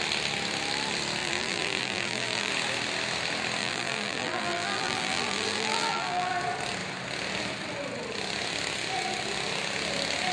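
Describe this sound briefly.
Several riding lawn mower engines running together, some revving.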